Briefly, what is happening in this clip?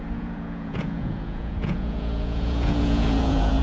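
Motorcycles riding past one after another, their engine notes rising and falling with throttle and gear changes. The sound switches abruptly from one bike to the next several times.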